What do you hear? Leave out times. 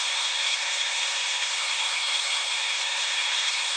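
Metal lathe taking a facing cut: the cutting tool scraping across the face of a spinning metal workpiece, a steady hiss with a high steady whine.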